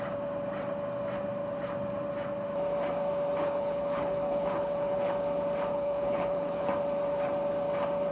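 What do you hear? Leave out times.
Milling machine running a slitting saw through a metal shaft, cutting a spline groove.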